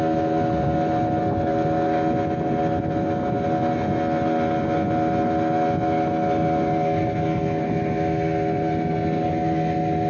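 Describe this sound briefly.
Motorboat engine running steadily under way, a constant drone with no change in pitch.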